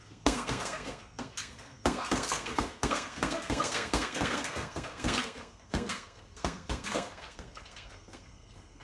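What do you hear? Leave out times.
Boxing gloves punching a hanging heavy bag.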